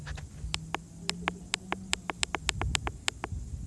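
A quick run of small sharp clicks, about five a second, over a faint low hum and rumble.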